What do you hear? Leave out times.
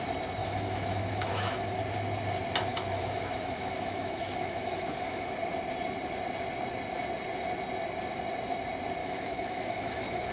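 Coleman gasoline camp stove burner running with a steady rushing hiss under a cast iron skillet of melting lead bullets. A few light clicks of a steel spoon against the skillet and bullet scraps stand out.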